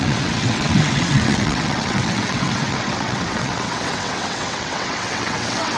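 Steady rushing of rain and floodwater, with low rumbling in the first two seconds.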